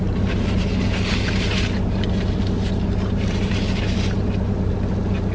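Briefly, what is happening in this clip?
Steady low hum of a parked car running, with faint chewing and napkin rustles over it.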